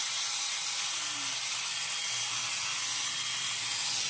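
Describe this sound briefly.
Honda HHH36AXB battery hedge trimmer: a short blip of the motor.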